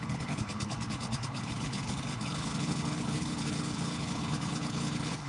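Crighton CR700W's twin-rotor rotary engine running loud through its short exhaust, rough and crackling with sharp pops at first, then settling to hold a steady speed from about halfway.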